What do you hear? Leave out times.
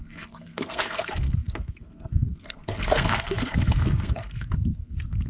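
Waves slapping against a small fishing boat's hull in irregular low thumps and knocks.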